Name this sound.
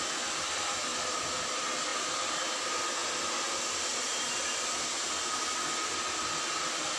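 hair dryer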